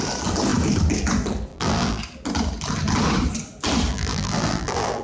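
Tap shoes striking a stage floor in quick rhythmic runs of taps, with several sharp, louder stamps in the second half.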